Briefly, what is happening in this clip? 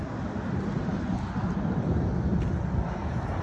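Wind buffeting the phone's microphone: an uneven low rumble that swells and drops.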